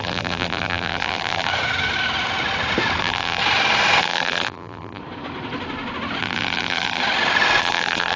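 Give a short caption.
1/10-scale electric RC car driving fast: a high motor and gear whine that swells and fades as it passes, several times over, breaking off abruptly a few times between passes.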